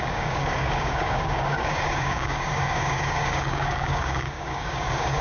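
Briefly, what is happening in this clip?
Wind rushing over the microphone and tyre and road noise from a racing bicycle riding fast in a pack.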